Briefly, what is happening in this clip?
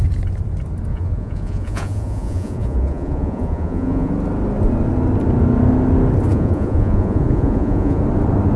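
Mazda6 SKYACTIV-D 2.2-litre four-cylinder turbodiesel heard from inside the cabin, with a steady low rumble.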